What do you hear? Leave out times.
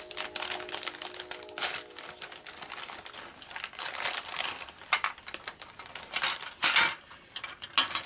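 Clear plastic bag crinkling and rustling irregularly as it is opened and handled, with light clicks of the hollow plastic game balls knocking together as they shift out of the bag.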